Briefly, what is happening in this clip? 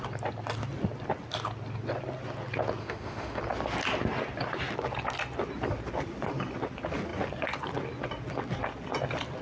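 Close-up mouth sounds of eating rice and chicken by hand: chewing and wet smacking with many short sharp clicks.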